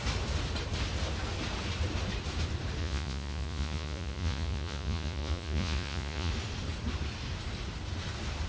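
CSX freight train's covered hopper cars rolling past: a steady low rumble of steel wheels on rail with faint repeated clicks.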